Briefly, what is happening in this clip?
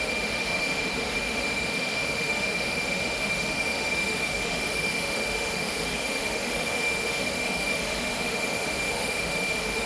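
Steady whine and rush of an aircraft turbine running at the stand.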